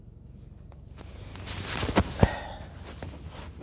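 Handling noise from a phone being moved around in the hand: rubbing and fumbling that builds about one and a half seconds in, with a few small knocks.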